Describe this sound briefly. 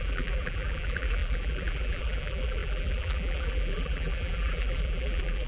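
Wind rushing over an action camera's microphone on a road bike moving at about 40 km/h.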